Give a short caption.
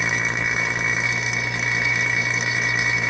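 Vacuum pump running steadily, a little bit loud, with a constant low hum and a steady high whine, drawing vacuum through a vacuum wiper motor.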